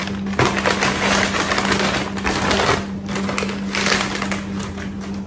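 Brown kraft packing paper crinkling and rustling in irregular bursts as it is unwrapped from a candle.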